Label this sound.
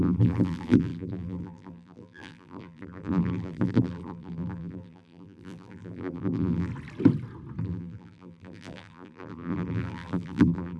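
rowing oars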